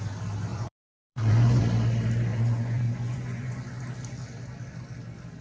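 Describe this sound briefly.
A motor vehicle's engine running with a steady low hum.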